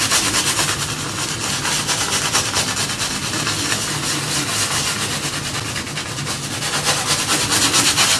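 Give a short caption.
Omega boar-bristle shaving brush scrubbing back and forth over a shaved scalp, a rapid, rhythmic bristly rasping as shaving soap is worked into lather on the head.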